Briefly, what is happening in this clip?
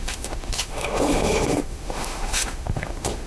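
Close-miked eating sounds: chewing and slurping soup from bowls and spoons, with chopsticks and spoons clicking against ceramic bowls.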